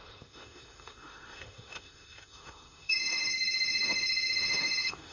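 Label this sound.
telephone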